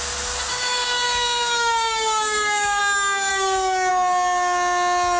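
Handheld rotary tool cutting through the plastic of a Nissan 350Z front bumper: a steady, high-pitched whine that slowly sinks in pitch as the cut goes on.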